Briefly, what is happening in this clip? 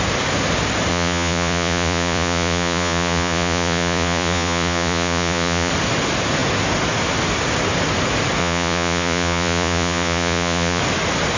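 Waterfall pouring over wide rock ledges in a creek: a steady, unbroken rush of water.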